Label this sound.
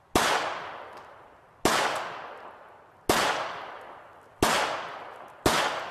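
pistol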